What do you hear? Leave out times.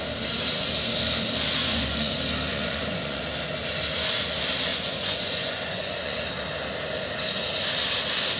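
Oxy-fuel gas cutting torch hissing steadily as its flame and oxygen jet cut into a steel gear.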